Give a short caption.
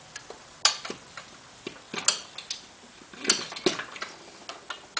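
Irregular metal clicks, taps and knocks from a BMW K75 gearbox being handled and fitted up to the engine's clutch housing.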